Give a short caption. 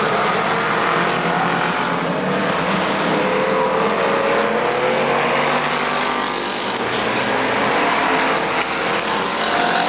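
A field of street stock race cars running hard in a heat race, several engines at once, their notes overlapping and rising and falling as the cars go through the turns.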